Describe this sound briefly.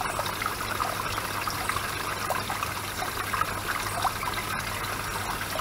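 Steady trickling and splashing of a small garden koi pond's waterfall pouring into the pond, with a low steady hum underneath.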